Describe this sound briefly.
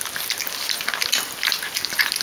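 Rhodesian Ridgeback puppies eating cereal rings in milk from a plastic plate: a busy, irregular patter of wet chewing, smacking and lapping clicks.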